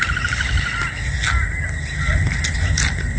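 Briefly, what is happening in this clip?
Footsteps and phone handling while walking across a lawn: scattered soft thumps and clicks over outdoor ambience. A steady high-pitched tone runs underneath, with a few faint bird calls.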